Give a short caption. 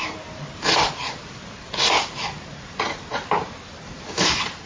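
Kitchen knife chopping food on a cutting board.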